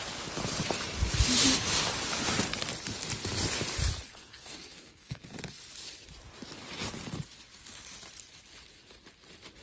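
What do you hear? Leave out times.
Grass and dry leaf litter rustling and crinkling in uneven bursts as yellow mushrooms are pulled up by a gloved hand, with a few soft low thumps.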